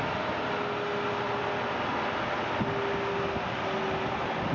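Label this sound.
truck engine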